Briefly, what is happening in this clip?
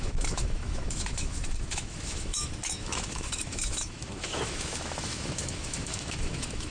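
Twigs burning in a small tin-can wood stove, crackling with irregular sharp pops over a steady low rumble.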